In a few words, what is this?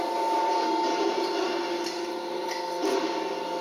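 stator dismantler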